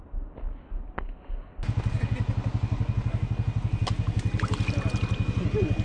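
ATV engine running with a steady throb while the machine sits stuck in a mud rut, with wet mud and water trickling and dripping around it. About one and a half seconds in, the engine suddenly comes in louder with a faster beat and scattered sharp clicks.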